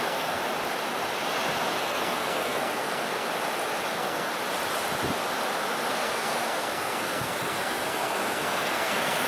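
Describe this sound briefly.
Sea waves breaking on a flat rocky shore, with seawater washing and foaming through a channel in the rock shelf: a steady rushing surf that swells slightly now and then.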